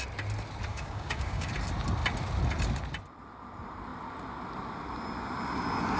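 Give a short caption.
Bicycle ridden over snowy ground: a low rumble with scattered rattling clicks.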